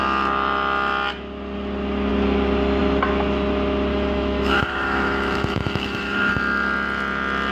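Woodworking jointer running steadily, with a high-pitched whine while a block of wood is passed over its cutterhead. The cutting whine drops off about a second in, leaving the motor's hum, and returns about four and a half seconds in.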